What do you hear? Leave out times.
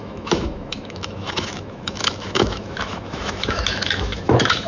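The old leather sole of a cowboy boot being pried and torn away from the boot with pliers: scattered clicks, snaps and tearing of aged leather and cut stitching.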